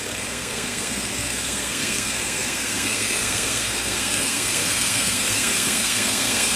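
Steady steam hiss from a WMF Perfect Plus pressure cooker heating on high heat, growing slowly louder as pressure builds toward the valve rising. It stops shortly before the end.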